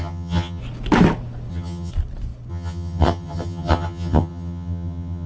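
Trading cards and their packaging being handled: several short rustles and scrapes, the loudest about a second in, over a steady low hum.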